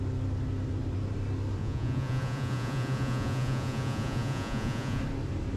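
Twin outboard motors on an offshore bracket running steadily at speed, heard from inside the boat's cabin along with the rush of water and spray against the hull, which grows louder about two seconds in.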